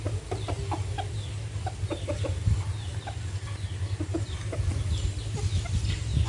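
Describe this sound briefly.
Chickens clucking: many short, soft calls in quick succession over a steady low rumble.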